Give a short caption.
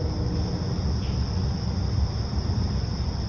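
Crickets calling in a steady, unbroken high-pitched chorus, over a low background rumble.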